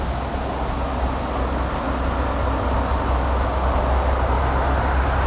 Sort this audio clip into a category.
Soundscapes > Nature